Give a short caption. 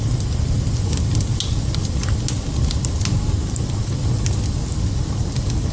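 Wood fire burning in a fireplace: a steady low rumble with frequent sharp crackles and spits from the burning logs.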